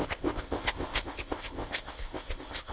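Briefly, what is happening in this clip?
Close-miked crunching and chewing of crisp potato chips: a fast, uneven run of sharp crackles, easing off briefly a few times between bites.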